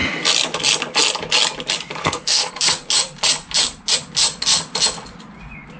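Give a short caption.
Ratchet wrench on an extension spinning out a brake caliper bolt.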